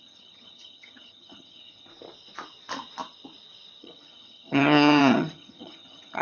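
Small mouth clicks from the eater after a drink of water, then two short, low vocal sounds from the man about a second and a half apart, the first the longer and louder.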